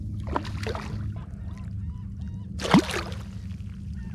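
Hooked redfish thrashing at the water's surface beside a kayak, in short splashes, with the loudest splash about three seconds in as the landing net goes into the water.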